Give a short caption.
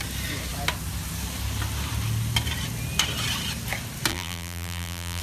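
Noodles stir-frying in a wide metal pan: steady sizzling.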